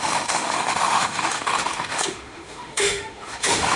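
A cut sunmica (laminate sheet) template scraped along wet cement mortar, shaping a moulding profile on a ledge. Two sharp knocks come about two and a half seconds in and again shortly after.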